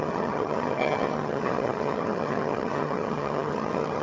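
Steady background noise, an even low rumble with hiss and no distinct events.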